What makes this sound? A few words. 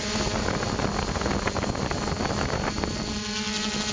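drone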